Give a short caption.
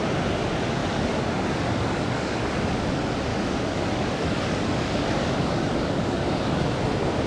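Whitewater river rapids rushing: a loud, steady roar of moving water.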